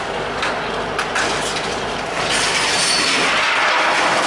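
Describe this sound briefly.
Concrete silo demolition.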